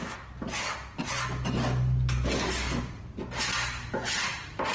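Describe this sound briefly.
A small steel scraper blade is drawn over the steel skin of a VW Beetle engine lid, scraping off paint softened by chemical paint stripper.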